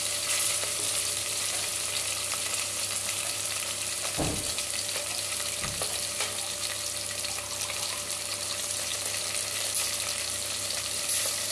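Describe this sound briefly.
Onions and green chillies sizzling steadily in hot oil in a large aluminium pot, over a steady low hum.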